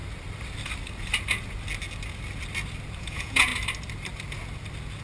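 Light metallic clinks and rattles from hands working a sailboat halyard and its shackles, a few scattered clinks with the loudest about three and a half seconds in, over a steady low rumble.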